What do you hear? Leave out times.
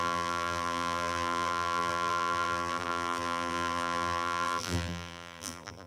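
Milling machine spindle running under power with a steady whine, turning the tap in the freshly threaded hole, most likely backing it out after full depth.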